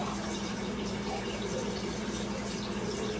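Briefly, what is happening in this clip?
A steady low electrical hum in a small room.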